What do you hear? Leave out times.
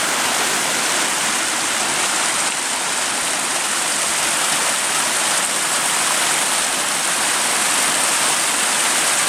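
Small mountain creek running and splashing down a little cascade over rocks.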